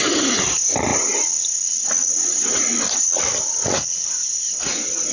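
A steady, high-pitched chorus of night insects such as crickets, with rustling and a few knocks from handling close to the microphone, including a sharp click about three seconds in.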